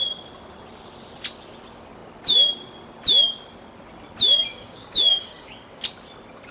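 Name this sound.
bald eagle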